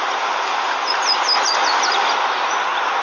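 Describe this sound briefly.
Outdoor woodland ambience.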